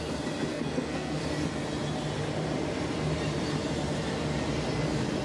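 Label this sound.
freight train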